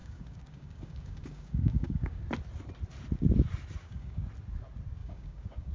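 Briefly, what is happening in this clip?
Scattered footsteps and light knocks on a tiled patio over a low rumble.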